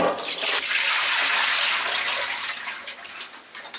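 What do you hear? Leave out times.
Water running and splashing in a stainless steel kitchen sink as button mushrooms are rinsed in a steel bowl, broken by a few sharp knocks of the bowl against the sink.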